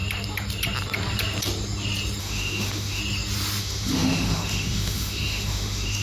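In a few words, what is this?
insect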